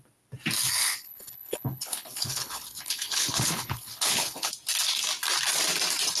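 A foil trading-card pack wrapper rustling and crinkling as it is torn open by hand: a short rustle about half a second in, then a scratchy, uneven crackle over the last five seconds.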